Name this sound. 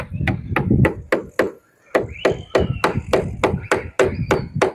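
hammer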